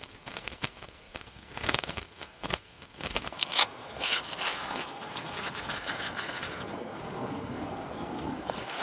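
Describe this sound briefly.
Hands handling a nylon dome tent and its poles: fabric rustling with many scattered sharp clicks and taps of poles and gear.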